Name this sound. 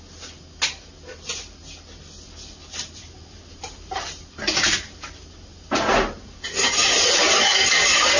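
spoon stirring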